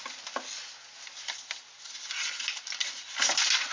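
Sheets of paper rustling and sliding on a desk as a fresh sheet is fetched and laid down, with a few light taps. The loudest rustle comes near the end.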